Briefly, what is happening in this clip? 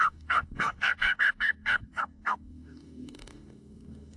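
Turkey calling.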